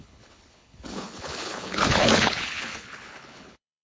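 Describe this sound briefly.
Mountain bike rolling through dry leaves.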